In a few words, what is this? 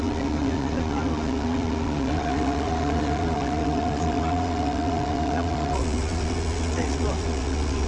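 engine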